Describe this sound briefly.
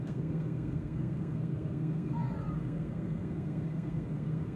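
Steady deep roar of a Boeing 747-400's Pratt & Whitney PW4000 turbofans and the rushing air, heard inside the cabin over the wing as the airliner climbs out after take-off, with a faint high whine above it.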